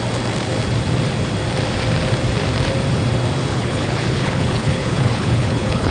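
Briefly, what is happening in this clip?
Steady rushing noise with a low hum underneath, slowly getting louder: the ambient sound around a fully fuelled Falcon 9 rocket on its launch pad.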